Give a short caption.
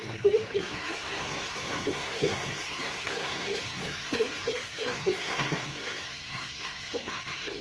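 Mustard seeds, fenugreek and dried red chillies sizzling in hot coconut oil in a non-stick frying pan, stirred with a wooden spatula.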